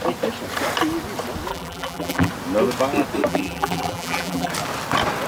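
Honeybees buzzing around an opened bee package, with several handling knocks from the wooden package box, the sharpest about two seconds in.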